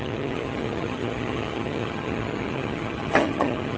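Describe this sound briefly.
A steady machine hum and rumble.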